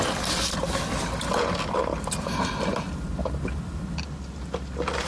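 A person chewing food, with faint small clicks and soft rustles of eating.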